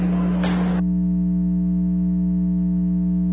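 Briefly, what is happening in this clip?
Steady low electrical hum with faint overtones in the audio feed.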